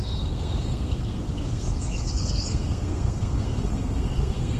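Outdoor ambience: a low, steady background rumble with small birds chirping high and intermittently, and a quick run of rapid chirps about two seconds in.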